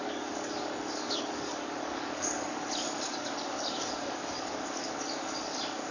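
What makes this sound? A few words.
warning siren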